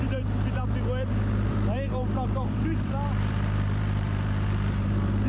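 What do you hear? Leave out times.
Valtra tractor engine running steadily under load while driving a Fella disc mower through standing grass.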